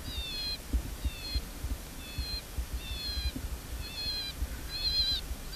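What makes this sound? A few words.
chirping calls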